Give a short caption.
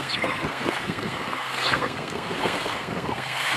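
Small waves breaking and washing up a sandy beach.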